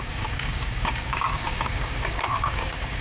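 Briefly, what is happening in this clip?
Several sharp plastic clicks and light rattling as wiring connectors are pulled off the back of a car dashboard trim panel, over a low steady hum.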